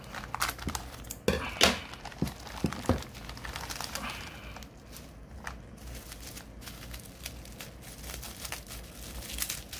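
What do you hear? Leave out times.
Clear plastic bag and bubble wrap crinkling and rustling as they are handled and pulled off by hand.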